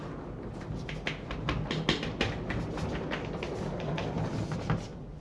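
Footsteps and a wheeled suitcase being pulled across a tiled floor: a run of irregular clicks and knocks over a light rolling rumble that stops about five seconds in.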